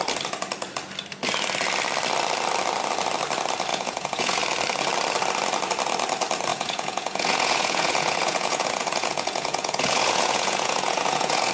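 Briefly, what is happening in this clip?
Small flame licker (vacuum) heat engine running fast, its piston and flame valve making a rapid, steady mechanical clatter.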